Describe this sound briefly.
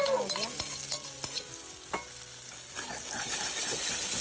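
Oil sizzling in a kadhai (Indian wok) as food fries, with a spoon stirring and scraping against the pan in sharp clicks.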